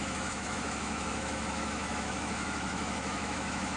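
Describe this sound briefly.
Band sawmill running and sawing through a large burl log, a steady mechanical drone of motor and blade.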